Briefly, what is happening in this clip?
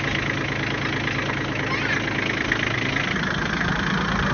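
A compact tractor's engine running, heard from the operator's seat.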